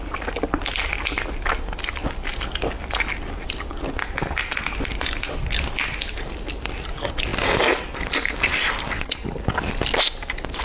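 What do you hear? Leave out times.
Close-miked crackling and cracking of red prawn shells pulled apart by hand, mixed with biting and chewing as the prawn meat is eaten. It comes as many short crackles throughout.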